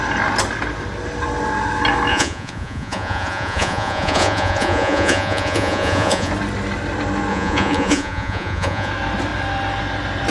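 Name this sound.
donut machine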